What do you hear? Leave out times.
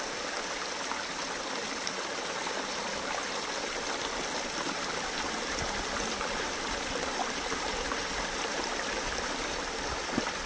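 Small rocky stream running steadily over stones, water trickling and splashing down between mossy boulders in an even hiss.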